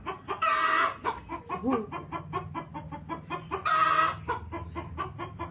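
Broody domestic hen clucking in a rapid, steady run of several clucks a second, breaking into two loud squawks about a second in and again about four seconds in, as her eggs are taken from under her.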